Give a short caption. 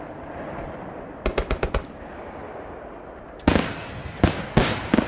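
Aerial firework shells bursting in the sky.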